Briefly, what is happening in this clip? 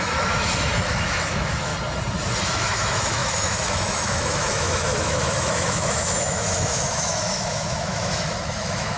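A Boeing 737-800 airliner's CFM56 turbofan engines whine and rush on final approach and through touchdown.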